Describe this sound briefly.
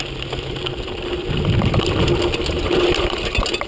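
Mountain bike riding over a dirt and rocky trail: tyres crunching on loose stones and the bike rattling, with wind rumbling on the camera microphone.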